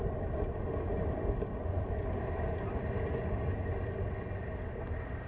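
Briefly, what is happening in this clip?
Steady wind noise on a bicycle camera's microphone with tyre noise from a bicycle rolling along the road, easing off a little as the bike slows.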